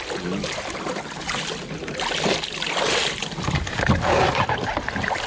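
Shallow seawater splashing and sloshing around a fishing kayak's hull as a man climbs aboard from the water, with water dripping off his feet.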